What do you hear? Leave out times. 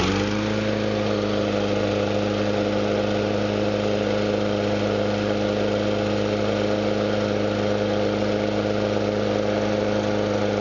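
Exmark 21-inch commercial walk-behind mower's single-cylinder Kawasaki engine running steadily after starting.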